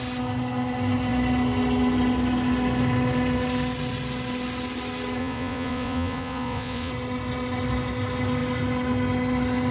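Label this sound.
CNC router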